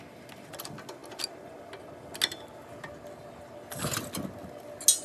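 Scattered metallic clicks and clanks from a repaired hydraulic floor jack and its pump handle being worked, with a short cluster about four seconds in and the sharpest click about five seconds in, over a faint steady hum.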